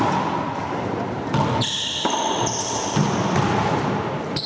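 Racquetball serve and rally in an enclosed court: the hollow rubber ball cracks off racquets, walls and floor several times with a reverberant echo, and sneakers squeak briefly on the hardwood floor.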